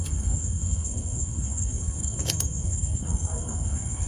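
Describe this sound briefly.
Night insects, crickets, chirring in a steady high-pitched trill over a low rumble, with a few faint clicks.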